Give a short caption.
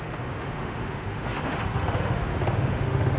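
City street traffic: motorbikes and cars passing, a steady rumble of engines and tyres.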